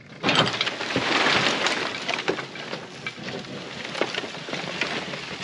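Construction debris (wooden boards and scrap metal) shifting, scraping and clattering in a dump truck bed as the hoist tips it up. It is a dense rattling with many sharp knocks, starting about half a second in.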